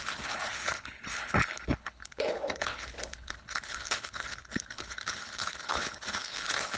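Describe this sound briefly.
Plastic bubble wrap crinkling as it is handled and pulled off a package.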